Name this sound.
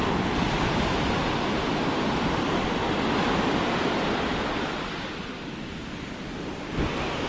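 ocean waves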